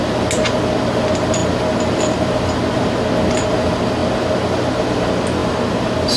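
A few light, scattered clicks of small plastic model road wheels being picked up and set down on a work board, over a steady background hum.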